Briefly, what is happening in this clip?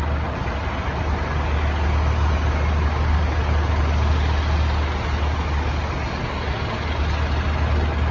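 Scania fire truck's diesel engine idling with a steady low rumble, swelling slightly a few times as it edges forward.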